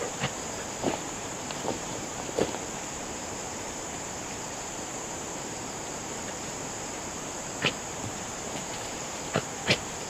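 Steady high-pitched insect chorus, typical of crickets, with a few sharp clicks or knocks scattered through it; the loudest click comes about nine and a half seconds in.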